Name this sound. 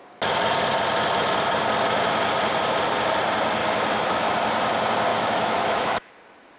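car engine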